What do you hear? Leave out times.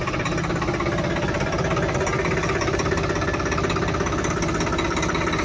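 Tractor diesel engine running steadily under load, driving a straw thresher.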